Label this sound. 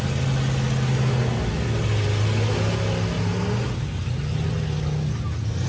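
engine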